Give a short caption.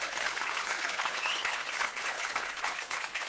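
Audience applauding, a steady mass of clapping.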